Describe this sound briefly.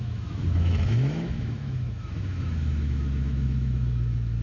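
Ford Mustang GT's 4.6-litre V8 idling through its worn-out Magnaflow mufflers.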